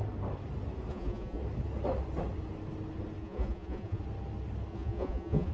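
Diesel railcar rolling slowly with a steady low engine and running rumble. Its wheels clack over rail joints and points in pairs, about every second and a half.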